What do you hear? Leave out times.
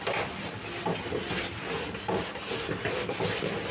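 Whiteboard being wiped clean with an eraser: faint rubbing with a few light knocks against the board.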